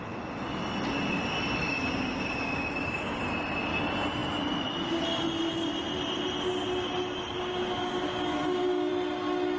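Israel Railways double-deck passenger train rolling past along the platform: a steady rush of wheels on rail with a high tone running through it, and lower steady tones joining about halfway through.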